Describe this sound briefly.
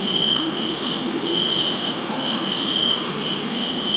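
A night insect chorus: steady, pulsing high-pitched chirring in several layers.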